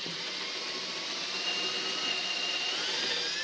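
Cordless drill running continuously as it bores a pilot hole up into the underside of a wooden stair platform. The motor's whine climbs a little in pitch about two and a half seconds in.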